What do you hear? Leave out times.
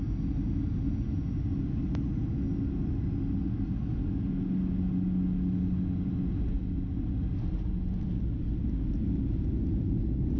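Cabin noise of a Boeing 737-800 rolling out on a wet runway after landing and slowing to taxi.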